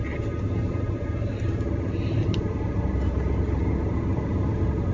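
Truck engine idling, a steady low rumble heard inside the cab, with a few faint clicks from handling a bagged comic.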